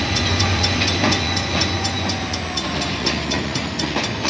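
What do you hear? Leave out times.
Level-crossing bell ringing with rapid, regular dings while a diesel locomotive hauling a coal train approaches.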